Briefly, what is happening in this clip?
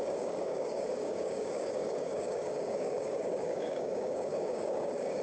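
Propane burners firing into a small melting furnace, a steady rushing roar, as a graphite crucible of silver heats up to melt.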